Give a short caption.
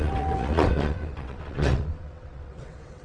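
Electric local train's sliding doors closing while stopped at a station.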